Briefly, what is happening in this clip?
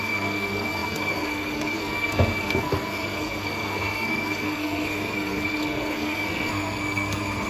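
Bosch Optimum stand mixer motor running steadily with a high whine while its hook kneads whole-wheat bread dough.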